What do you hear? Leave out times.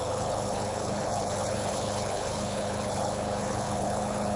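Gasoline walk-behind rotary lawn mower running steadily at a constant engine speed while cutting grass, loud and close as heard at the handle.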